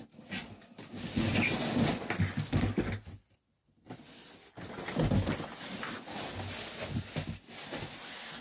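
A large cardboard box being lifted, slid and handled on a wooden desk: irregular scraping and rustling, with one sharp knock a little under five and a half seconds in.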